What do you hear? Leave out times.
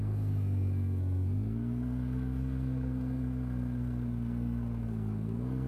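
Engine of the vehicle towing a wakeboarder through snow, running steadily under load.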